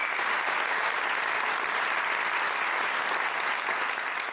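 Audience applauding, a dense, steady clatter of many hands clapping that begins to fade near the end.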